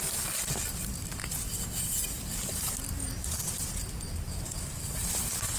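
Dry leaf litter and twigs crackling and rustling as a wild mushroom is dug out of the forest floor by hand and knife, with a sharp crackle about half a second in and another cluster near the end.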